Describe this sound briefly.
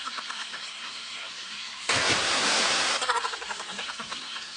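Tofu cubes dropped into hot oil in a frying pan.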